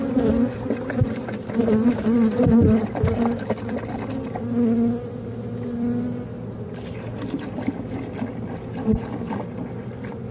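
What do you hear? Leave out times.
Honeybees buzzing around an open hive, the buzz rising and falling as bees fly past, with a few sharp knocks.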